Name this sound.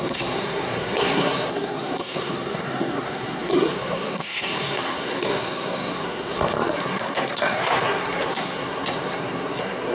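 bandsaw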